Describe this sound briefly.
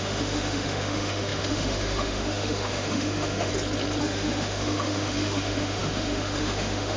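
Aquarium filter running: a steady trickle and splash of water into the tank over a constant low pump hum.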